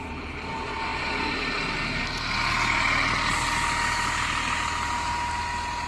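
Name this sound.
bus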